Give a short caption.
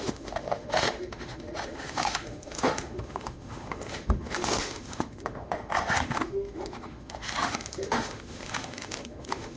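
Sports-card boxes and foil-wrapped card packs being handled: wrappers crinkling, with frequent irregular knocks and clicks as boxes are opened and packs and boxes are set down on a table.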